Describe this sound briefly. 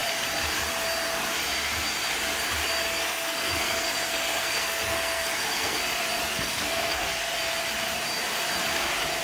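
Several sharp clicks and knocks of plastic parts being handled.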